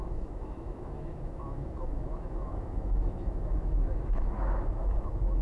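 Steady low rumble of a car's engine and tyre noise heard from inside the cabin while driving, growing somewhat louder about halfway through.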